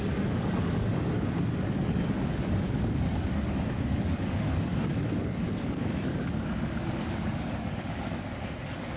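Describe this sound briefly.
Norfolk Southern intermodal freight train rolling past.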